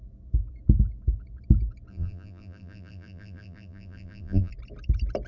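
Dull thumps on the wooden floor of a barn owl nest box as the owl shifts about, several in quick succession about half a second in and again near the end. Over them runs a steady series of short, high ticks, about five a second, getting louder toward the end.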